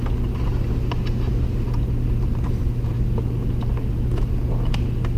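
A string of small plastic clicks and taps as a car-radio dash-kit housing is handled and its pieces snapped into place, over a steady low hum.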